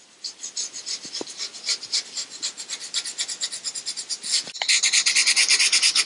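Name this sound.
pencil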